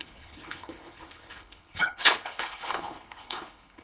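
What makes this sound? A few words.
dough mixing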